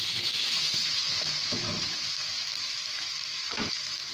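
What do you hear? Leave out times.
Onion-and-spice masala sizzling in hot oil in a metal karahi as it is stirred with a spatula: a steady frying hiss that fades a little.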